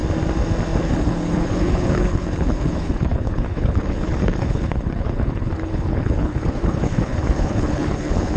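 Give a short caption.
ATV engine running as the machine is ridden along a rough dirt trail.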